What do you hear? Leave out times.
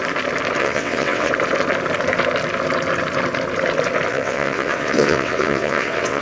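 Pasta water boiling hard in a large stainless steel stockpot.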